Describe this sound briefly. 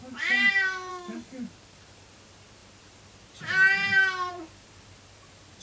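Domestic cat meowing.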